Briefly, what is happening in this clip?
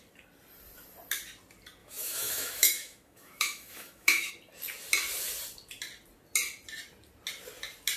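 Metal chopsticks clicking and scraping against ceramic plates of noodles: a dozen or so irregular sharp clicks as the noodles are picked up and stirred.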